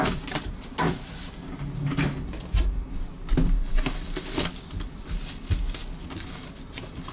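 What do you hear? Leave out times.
Knocks and clacks of cardboard trading-card boxes being handled and set down on a tabletop.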